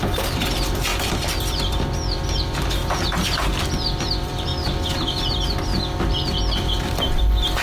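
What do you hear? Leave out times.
Young chicks peeping.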